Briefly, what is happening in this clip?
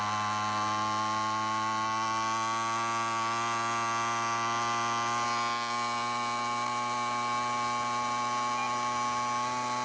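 Motorized bicycle's small two-stroke engine running under way.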